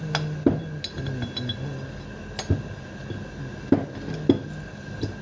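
Metal parts of a dismantled car starter motor clinking and knocking as they are handled and fitted together: several separate sharp clicks, the loudest a little under half a second in and twice around three and a half seconds in.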